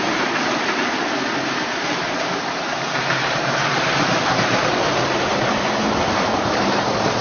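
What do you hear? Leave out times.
Lionel postwar O-gauge toy train running on three-rail tinplate track.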